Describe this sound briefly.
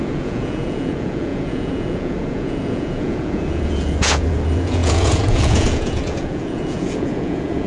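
Steady running rumble of a city tram heard from inside the passenger cabin.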